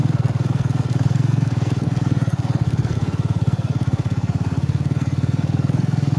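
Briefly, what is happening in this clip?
Motorcycle engine running at a steady note while being ridden.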